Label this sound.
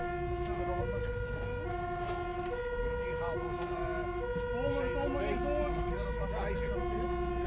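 siren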